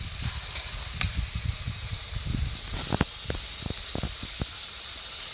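Wood fire burning in an outdoor brick barbecue grill: a steady hiss of flames over a low rumble, with sharp crackles and pops from the burning sticks, cutting off suddenly near the end.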